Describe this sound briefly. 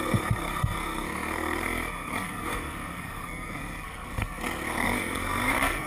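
Dirt bike engine running under way, its revs rising and falling with the throttle, with a few sharp knocks and clatters from the bike over the rough trail.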